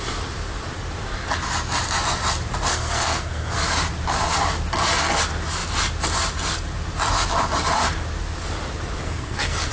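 Paintbrush loaded with acrylic paint brushed across a stretched canvas: a run of faint, short, scratchy strokes in quick succession, starting about one and a half seconds in.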